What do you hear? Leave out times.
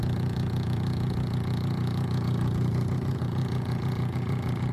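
Opened-up JBL Xtreme 2 portable Bluetooth speaker with its drivers out of the housing, playing a steady low bass test tone as a hum with many overtones.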